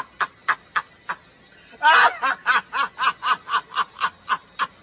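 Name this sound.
beep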